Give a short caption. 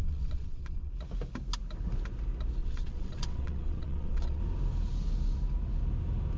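Steady low rumble of a car's engine and tyre noise heard from inside the cabin while driving on a paved road.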